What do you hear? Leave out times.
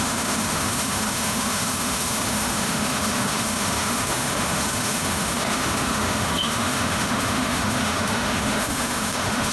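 Chopped onions and green chilli sizzling steadily in hot oil in a clay pot.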